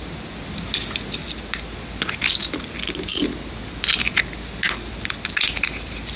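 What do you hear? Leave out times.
Hands handling small plastic cosmetic containers: a run of sharp clicks, snaps and short crackles as a case is prised open.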